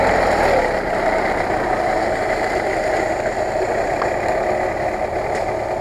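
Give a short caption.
Lada Niva 4x4's engine running steadily as it drives along a rough, overgrown forest track.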